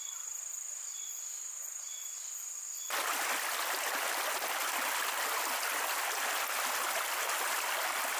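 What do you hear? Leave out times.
Insects calling in a steady high-pitched drone.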